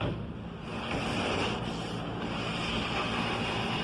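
A large sheet panel rolling forward over the steel rollers of a shop panel cart and saw infeed, a short knock just after the start and then a steady rolling hiss from about a second in.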